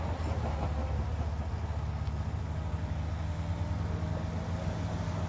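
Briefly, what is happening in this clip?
Caterpillar 953D track loader's diesel engine running steadily while it moves and works its bucket, with a whine that rises and falls.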